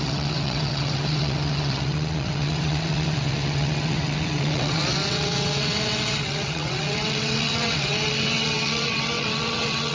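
Chainsaw engine revved up in repeated rising pulses from about four and a half seconds in, then held at high speed, cutting a limb of a fallen tree. A steady engine hum runs underneath.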